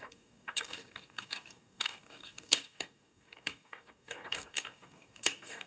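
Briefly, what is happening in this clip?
Small metal parts of a dismantled 2.5-inch laptop hard drive clicking, tapping and scraping under hands and a screwdriver as the platter is worked loose.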